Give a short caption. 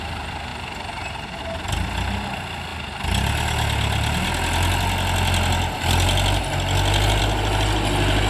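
TAFE tractor's diesel engine running steadily under load while pulling a tine cultivator through dry soil.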